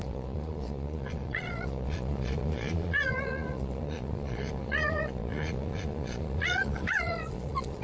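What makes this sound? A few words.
dog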